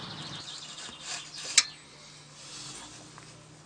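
A faint, steady low hum with a single sharp click a little under two seconds in.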